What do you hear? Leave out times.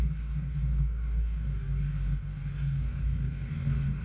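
A vehicle driving along a wet, muddy dirt road: steady, loud engine and road noise with a heavy low rumble throughout.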